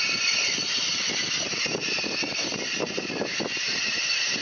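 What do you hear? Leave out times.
AGC bimode railcar (B 82500 'BiBi') moving slowly along curved station track, its wheels squealing against the rails.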